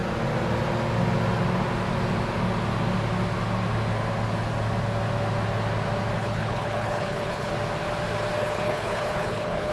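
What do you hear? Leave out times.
Volvo L60E wheel loader's diesel engine working on a maize silage clamp.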